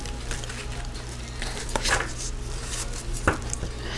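Tarot cards being handled and laid down on a cloth-covered table: a few faint taps and slides over a steady low hum.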